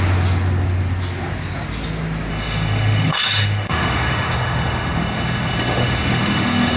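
A single sharp metallic clink with a brief ring about three seconds in, a metal spoon striking a stainless-steel bowl, over a steady low background hum.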